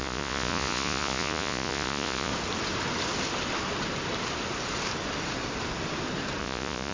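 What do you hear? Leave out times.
Ocean surf breaking and washing up the beach in a steady rush, with wind on the microphone.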